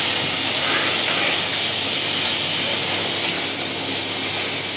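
Spiced onion, pea and potato mixture frying gently in a pan on low heat: a low, steady sizzle, with one light tap about a second in.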